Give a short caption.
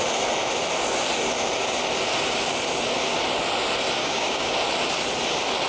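Hand-held gas blowtorch flame hissing steadily as it heats magnesium turnings on a block of dry ice until they ignite.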